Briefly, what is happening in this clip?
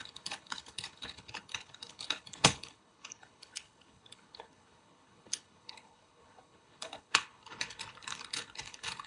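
Small precision screwdriver driving screws into a laptop cooling fan's mounting points: scattered light clicks and taps of the bit seating and turning in the screws.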